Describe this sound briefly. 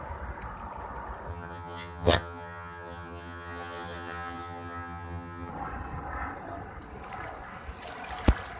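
Small river waves lapping and trickling against shoreline rocks.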